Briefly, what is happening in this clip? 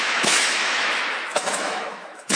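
.22 rimfire rifle firing quickly, mostly in pairs, with short breaks as the shooter moves between positions; each shot rings out with a long echo in a large indoor range hall.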